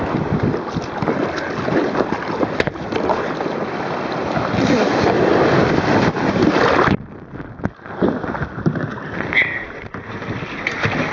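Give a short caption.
Surf and rushing water washing over a sea kayak in the beach break, with splashes and knocks against the hull.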